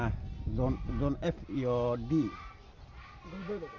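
A man speaking Somali into a handheld microphone, in short phrases with pauses, quieter toward the end.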